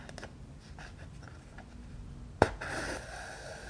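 Embroidery needle and thread worked through a taut painted stretched canvas: a few faint ticks, then a sharp click of the needle through the canvas about two-thirds of the way in, followed by a short scratchy rush as the thread is pulled through.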